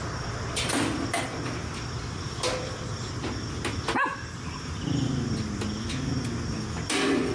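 Stainless steel side burner being fitted onto the side of a gas grill: a series of sharp sheet-metal knocks and clanks as the housing is seated against the frame, loudest about half a second in, halfway through and near the end, with a short metal squeak halfway through.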